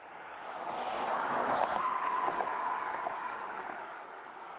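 Freight train cars rolling past on the rails. The noise swells to a peak about halfway through, with a thin steady whine, then eases off.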